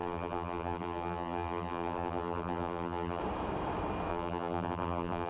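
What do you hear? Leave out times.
Steady mechanical drone of a boom truck crane's engine and hydraulics running, with faint steady whining tones, picked up by a camera hanging from the crane hook.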